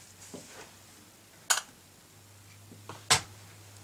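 Handling of a 35mm film camera: a soft rustle, then two sharp clicks about a second and a half apart.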